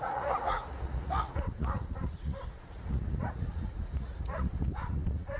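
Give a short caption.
A dog barking over and over, short sharp barks in quick runs, at bears close by: defensive alarm barking. A constant low rumble runs underneath.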